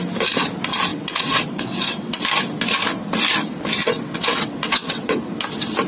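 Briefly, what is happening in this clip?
Small stainless-steel bowl pressed and rubbed over coriander seeds on a plate, cracking the seeds into halves.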